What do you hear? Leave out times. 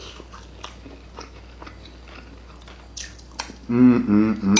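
Metal fork and knife clinking and scraping on ceramic plates, with close-up chewing of meat, coming in scattered bursts.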